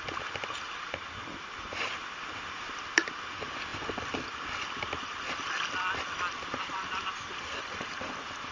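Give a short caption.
River water flowing steadily past the wading angler, a continuous rush, with a few sharp clicks near the microphone.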